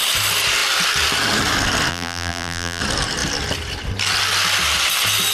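Angle grinder with an abrasive cut-off disc cutting through a 3 mm steel wire rope, dying away about three seconds in.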